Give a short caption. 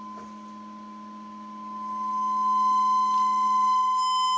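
Steady 1 kHz sine tone from a small loudspeaker driven by a Brüel & Kjær Type 2706 power amplifier.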